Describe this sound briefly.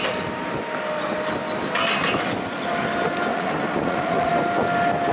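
Rail-yard gantry crane moving its rail-lifting beams: a steady electric whine from its drive, with two sharp metallic clanks.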